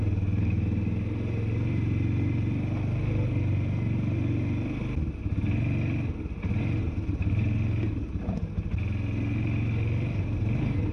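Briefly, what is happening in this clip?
ATV engine running steadily at low speed on a rough woodland trail.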